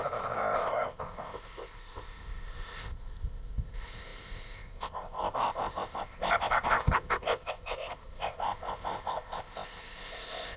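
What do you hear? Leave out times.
Geese honking: a long run of repeated, irregular calls, one after another with short gaps.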